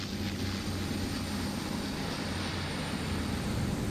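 Airliner engines running steadily, with rolling noise, as the plane moves along the tarmac just after landing, heard from inside the cabin.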